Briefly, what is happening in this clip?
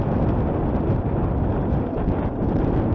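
Steady wind rumble on a mountain bike's onboard camera microphone as it rides a dirt forest trail, mixed with the rattle and jolts of the bike over the rough ground.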